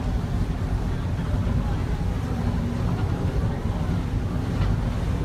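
Steady low rumble of the paddle steamer PS Oscar W under way, from its steam engine and churning paddle wheels.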